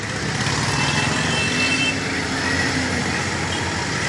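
Farm tractor engines running steadily as tractors drive slowly past.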